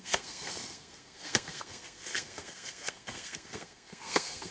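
A cloth rag rubbed over greasy hands: faint, scattered rustling with a few light clicks.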